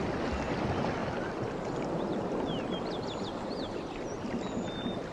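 Steady rushing outdoor ambience of wind and water on a seashore, with a few short high chirps around the middle.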